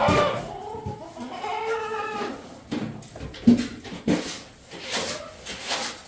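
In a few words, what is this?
livestock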